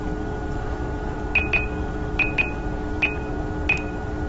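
Sharp switching clicks, each with a brief high ping, seven of them in pairs and singles starting about one and a half seconds in, over a faint steady hum: the vector network analyzer and its automatic calibration module stepping through a two-port auto-calibration.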